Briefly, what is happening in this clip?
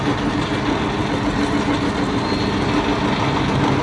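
Metal lathe running steadily, turning a tractor's clutch and brake pedal shaft that has been built up with weld, the cutting tool machining it back to size. A steady hum with dense cutting noise over it.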